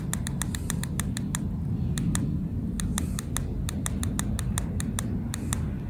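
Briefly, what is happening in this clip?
Quick, irregular clicks of the buttons on an S830 e-bike LCD display's handlebar control pad, pressed over and over to step through its settings.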